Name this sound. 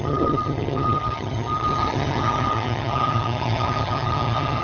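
reversing alarm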